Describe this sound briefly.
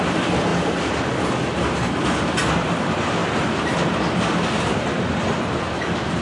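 Freight cars of a long mixed freight train rolling past close by: a steady rumble of steel wheels with clickety-clack over the rail joints.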